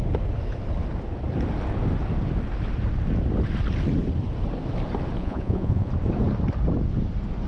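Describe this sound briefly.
Wind rumbling across the microphone, with small waves slapping against the kayak's hull.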